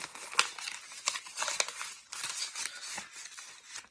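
Euro banknotes and a clear plastic zip envelope rustling and crinkling as the notes are handled and tucked into it, with scattered short sharp clicks.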